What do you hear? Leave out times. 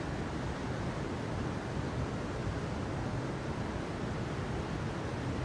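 Forest stream rushing over rocks.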